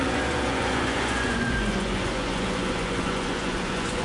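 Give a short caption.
Rain falling steadily.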